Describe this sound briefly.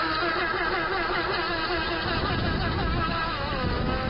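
Radio-controlled model speedboat running laps at speed, its motor giving a high, buzzing whine that rises and falls in pitch as it accelerates and turns.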